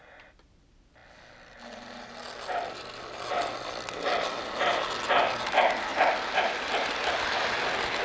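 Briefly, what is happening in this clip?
O-gauge model steam locomotive getting under way: a faint steady hum with brief pauses.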